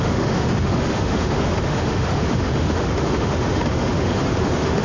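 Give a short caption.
Helicopter in flight: a steady, dense rumble of rotor and turbine noise.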